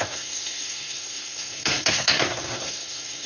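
Ribeye steak frying in butter in a pan, a steady sizzle, with a few sharp clinks and knocks of kitchenware, the loudest cluster about one and a half seconds in.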